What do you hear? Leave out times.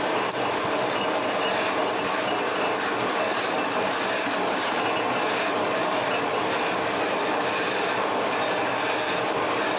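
A belt-driven heater-collar making machine running with a continuous mechanical clatter as a sheet-metal collar turns on its rotating head.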